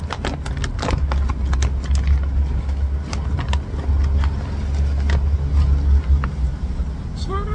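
Plastic fish-packaging bag crinkling and crackling as it is torn open and the fish is pulled out, in a run of sharp clicks. Near the end a cat meows briefly.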